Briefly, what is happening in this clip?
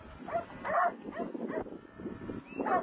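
A large herd of Hereford cattle calling, mixed with dogs barking in short repeated barks.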